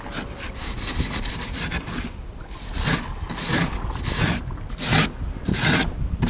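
A thin metal blade scraping and rasping along a fibreglass yacht's hull-to-deck joint in quick repeated strokes, roughly two a second. It is working out the seam where the boat is suspected of leaking, ahead of resealing it.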